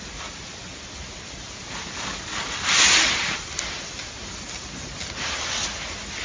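A hand rubbing a cat's belly fur close to the microphone: soft swishing strokes over a steady hiss, the loudest about two and a half seconds in, with weaker ones later.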